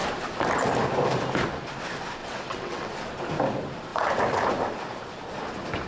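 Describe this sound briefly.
Bowling alley noise: balls rolling down the lanes and pins clattering.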